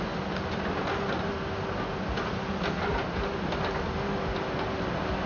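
Diesel engine of a Tigercat knuckleboom log loader running steadily under load, with irregular knocks as logs are handled.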